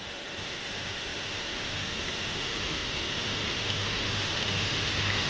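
Tied pieces of meat sizzling in hot fat as they brown in a pan: a steady frying hiss that grows slightly louder.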